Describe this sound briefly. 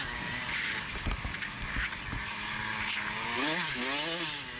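KTM 65SX's 65cc single-cylinder two-stroke engine revving up and down over and over as the bike is ridden hard round a dirt track, pitch climbing and dropping with each gear and throttle change.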